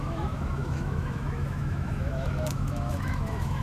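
A siren wailing, its pitch rising slowly through the first half and falling back by the end, over a low steady engine hum.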